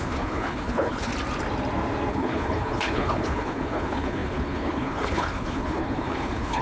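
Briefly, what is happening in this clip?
Liquid being poured from a plastic bowl into a drinking glass, with a few light knocks of the bowl and glass, over a steady background hiss.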